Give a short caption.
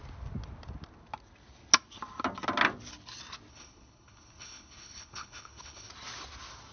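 Handling noises from the MagnaClean filter's magnet rod and plastic sleeve as they are put back together: a few sharp clicks and knocks.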